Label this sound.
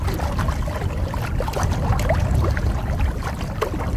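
water splashing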